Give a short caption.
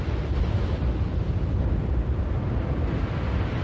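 Steady wind noise buffeting the microphone, with surf washing on the shingle beneath it.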